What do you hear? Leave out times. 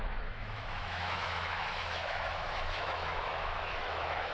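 Saab 340's twin General Electric CT7 turboprop engines and propellers as the aircraft comes in to land and rolls out along the runway.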